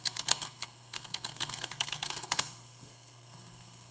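Typing on an NEC laptop keyboard: a quick, uneven run of key taps that stops a little before three seconds in, over a steady low hum.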